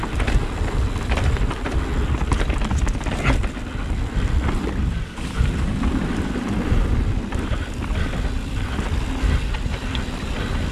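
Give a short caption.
Mountain bike descending a rough trail, heard through an action camera: wind rushing over the microphone and tyres running over dirt and rocks, with frequent short knocks and rattles from the bike.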